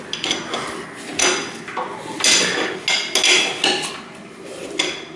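A hand tool clinking on metal as the engine is turned over by hand to check the timing-belt marks: about ten irregular, sharp metallic clinks, each with a short ring.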